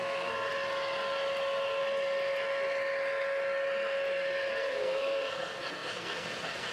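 O-gauge model steam locomotive's sound system blowing one long steam whistle, which cuts off about five seconds in, over the steady rumble of the train running on three-rail track.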